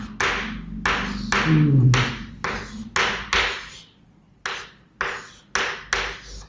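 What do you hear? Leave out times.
Chalk tapping and scraping on a chalkboard as numerals are written, a quick run of short, sharp strokes with brief pauses between figures.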